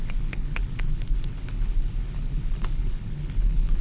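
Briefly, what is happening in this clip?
North American porcupine moving and feeding in hawthorn branches: many scattered sharp clicks and crackles of twigs and chewing.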